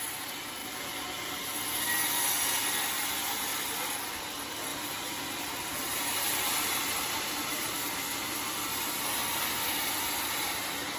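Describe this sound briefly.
Sawmill band saw cutting lengthwise through a large hollow teak log, a steady rushing machine noise.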